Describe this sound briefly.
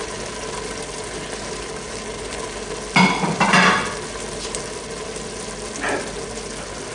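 Vegetables for a sofrito (onion, tomato, peppers) frying gently in oil in a stainless-steel pot, with a steady sizzle.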